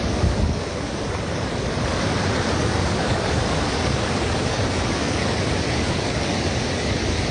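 Wind blowing across the microphone: a loud, steady rushing noise with an uneven low rumble of buffeting, cutting in suddenly at the start.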